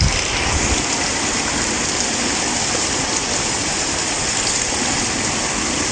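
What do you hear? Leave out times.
Steady rain falling on a village's mud lanes and brick walls, an even hiss, with rainwater running along the lane.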